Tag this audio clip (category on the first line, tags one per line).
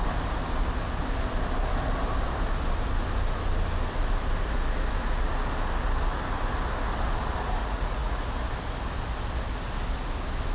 Soundscapes > Nature
nature
field-recording
soundscape
alice-holt-forest
raspberry-pi
natural-soundscape
phenological-recording